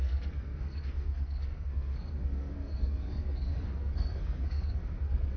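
Train running with a steady, heavy low rumble. A faint high tick repeats about every two-thirds of a second.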